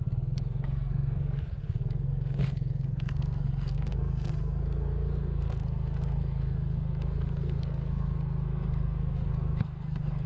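Motorcycle engine running steadily on a ride along a bumpy dirt track, with frequent clattering knocks and rattles from the bike over the rough ground. The sound drops a little for a moment about ten seconds in.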